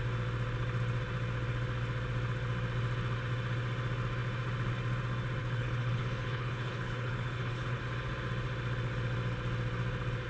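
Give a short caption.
Grumman AA-5A Cheetah's four-cylinder Lycoming O-320 engine and propeller droning steadily, heard from inside the cabin while the plane descends to land.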